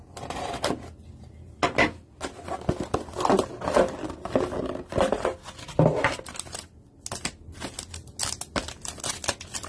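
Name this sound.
plastic wrap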